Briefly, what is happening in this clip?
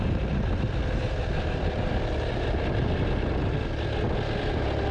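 A motor vehicle's engine running steadily with a strong low hum.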